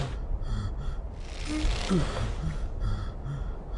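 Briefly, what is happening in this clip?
A sheep's short breaths and snorts over wind gusting across grass, the wind rising and falling in surges.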